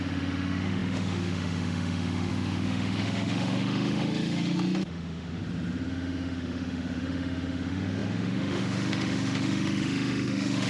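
Can-Am Outlander 650 ATV's V-twin engine running steadily under load as it drags a tree stump on a chain, with a hiss of the log scraping over the gravel driveway. The engine sound breaks off abruptly about four and a half seconds in and picks up again.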